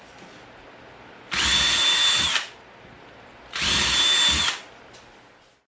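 Cordless drill boring 1/8-inch pilot holes into the ends of wooden slats, to keep the wood from splitting when the screws go in. Two short bursts of about a second each, the motor's high whine winding up at the start of each and down as it stops.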